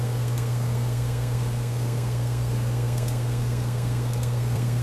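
Steady low hum with a few faint computer mouse clicks.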